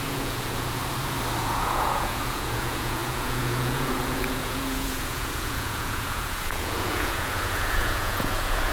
At the street. Two motorbikes and a car passing by.
Clervaux, Weizerstrooss, Verkehr
An der Straße. Zwei Motorräder und ein Auto fahren vorbei.
Clervaux, Weizerstrooss, trafic
Sur la route. Deux motos et une voiture qui passent.
Project - Klangraum Our - topographic field recordings, sound objects and social ambiences
Luxembourg, 2 August 2011